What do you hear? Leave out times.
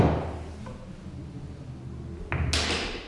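A pool shot.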